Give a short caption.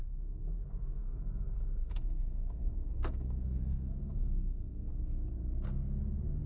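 Inside the cabin of a 2019 VW Golf 7.5 with a 1.6 TDI diesel and seven-speed DSG, pulling away and driving: a steady low engine and road rumble. The engine note rises and falls.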